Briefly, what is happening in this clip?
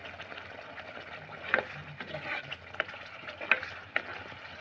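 A perforated metal skimmer stirring thick, bubbling rajma gravy in a metal pot, clinking and scraping against the pot in a quick run of knocks.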